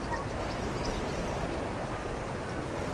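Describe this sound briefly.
Steady rushing of wind and sea surf.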